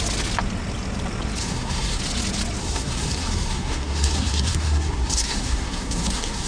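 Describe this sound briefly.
Wet sandpaper rubbing by hand on a plastic scooter body panel, a soft scrubbing hiss that comes and goes, over a steady low rumble.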